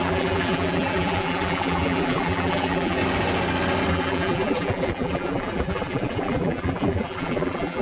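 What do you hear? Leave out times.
Engine of a small wooden ferry boat running steadily under way, a low drone with an even pitch.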